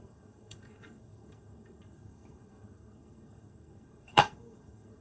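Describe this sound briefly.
Plastic clicks and taps from handling a paint bottle and plastic ice cube tray, over quiet room noise.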